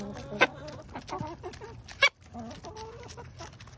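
Hens clucking while they peck worms from a hand, with a patter of small taps and two loud sharp knocks, about half a second in and just after two seconds.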